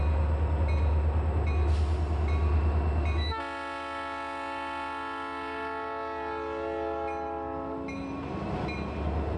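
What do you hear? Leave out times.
Diesel freight locomotive's multi-chime air horn.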